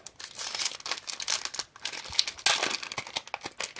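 Foil booster-pack wrapper of Pokémon trading cards being torn open and crinkled by hand: spurts of quick crackles, the loudest near the end.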